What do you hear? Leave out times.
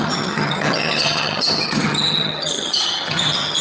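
Basketball game on a hardwood court: a ball bouncing several times and sneakers squeaking briefly and repeatedly on the floor, with players' voices calling out.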